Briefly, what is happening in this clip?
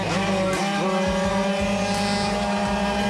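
Small two-stroke moped engines racing hard, Puch Maxi-type 50cc racing mopeds.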